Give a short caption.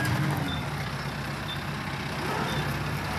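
Kubota M7060 tractor's four-cylinder diesel engine running at low speed while the tractor drives and backs up, a little quieter mid-way.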